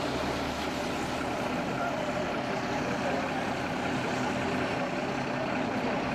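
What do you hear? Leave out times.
Diesel engine of a fire-brigade turntable ladder truck running steadily.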